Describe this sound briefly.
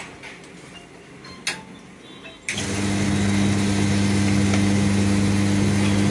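Metal engine cylinder block being handled, with scattered knocks and clicks.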